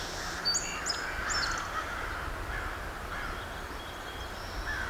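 Birds calling outdoors: a few short high chirps in the first two seconds, and harsher calls repeating every second or so, over a steady low rumble.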